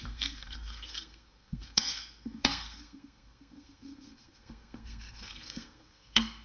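Chef's knife cutting through a stack of thin wonton wrappers on a stone countertop: rasping, scraping strokes, then three sharp knocks as the blade strikes the counter, about one and a half seconds in, a moment later, and near the end.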